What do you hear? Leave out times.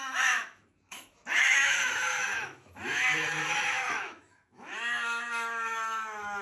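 Angry domestic cat yowling loudly while restrained and handled: four long, drawn-out caterwauls, the last the longest and sliding down in pitch as it ends.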